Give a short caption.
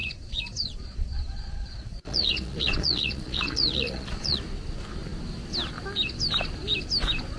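Birds chirping.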